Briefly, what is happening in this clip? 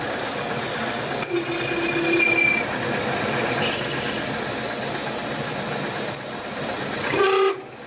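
Milling machine spindle running a 10 mm slot drill as it cuts down through a thin aluminium bar.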